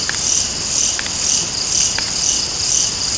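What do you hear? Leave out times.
Night insects chirring in a steady, evenly pulsing high-pitched chorus, with a few light clicks of a spoon against a plate.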